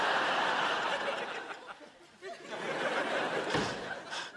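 Studio audience laughing in two swells, the second starting about two and a half seconds in. During the second swell comes a single sharp bang, typical of a door slamming shut.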